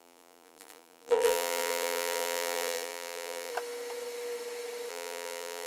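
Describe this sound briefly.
A few clicks.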